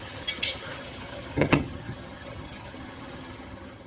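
A glass lid set onto a frying pan of duck curry, with one sharp clink about one and a half seconds in and a couple of lighter clicks before it, over a faint steady sizzle of the curry cooking.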